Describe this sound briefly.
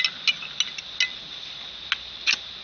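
A fire striker struck over and over to light a gas camp stove: about ten sharp scraping clicks at uneven intervals.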